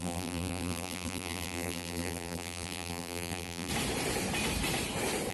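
JR Freight EF210 electric locomotive and its fully loaded container wagons passing close at speed: a loud, steady noise of wheels on rail with clattering over the rail joints. A level-crossing warning bell rings faintly behind it.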